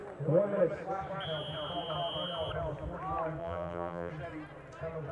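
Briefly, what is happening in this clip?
Men's voices talking.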